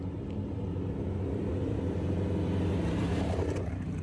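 Desert-racing trophy truck's engine running hard as it drives past on the road, getting louder to a peak about three seconds in, then dropping away.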